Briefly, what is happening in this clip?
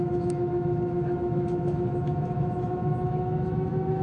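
Airbus A321 jet engines heard from inside the cabin over the wing while taxiing: a steady two-tone whine over a low rumble.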